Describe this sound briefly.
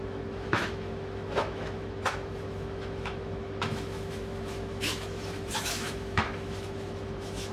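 Hard plastic clicks and knocks from a non-electric bidet toilet seat being handled and fitted onto a toilet bowl.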